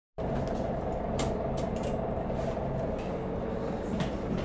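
Inside a moving bus: a steady engine and road rumble with a constant hum and a few sharp rattles, cutting in after a moment of silence.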